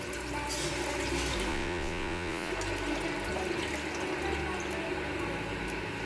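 Water poured from a large plastic bottle into an empty cooking pot, a steady splashing fill.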